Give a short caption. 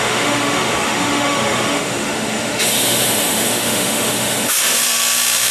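AC TIG welding arc on 7075 aluminum plate, a butt weld run without filler rod.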